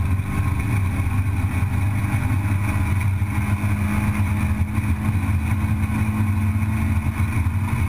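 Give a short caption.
Race car's engine heard from inside the cockpit, running hard at high revs with its note holding nearly steady and shifting slightly in pitch.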